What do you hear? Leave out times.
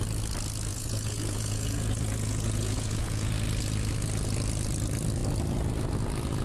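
Piston-engined propeller warbird engine droning steadily in flight.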